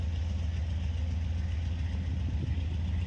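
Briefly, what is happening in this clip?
Norfolk Southern freight train rolling by with a loud, steady low rumble.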